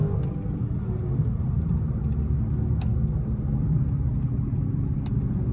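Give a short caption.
Dodge Charger SRT's V8 engine and road noise heard from inside the cabin at highway speed. The engine note holds steady.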